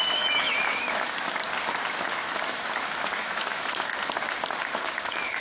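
Audience clapping steadily in applause.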